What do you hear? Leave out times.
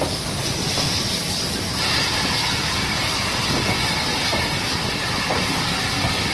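Steam-hauled heritage train heard from inside a carriage as it gets under way.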